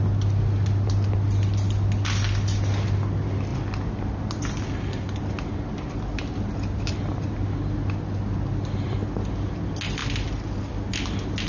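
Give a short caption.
Cockatiels cracking seeds and pecking inside a clear plastic seed feeder.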